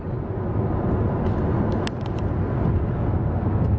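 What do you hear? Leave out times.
Steady road and engine rumble inside the cabin of a car moving at highway speed.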